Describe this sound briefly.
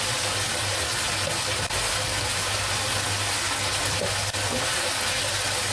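Chicken and vegetables sizzling as they fry in a pan, stirred with a wooden spatula that knocks against the pan now and then, over a steady low hum.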